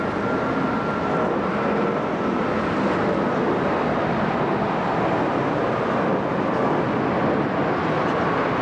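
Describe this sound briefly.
Airbus A340-600's four Rolls-Royce Trent 500 jet engines at takeoff thrust as it lifts off and climbs out.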